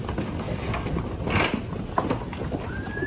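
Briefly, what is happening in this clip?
Hooves of Nelore cattle clattering and shuffling irregularly as the herd moves through the corral.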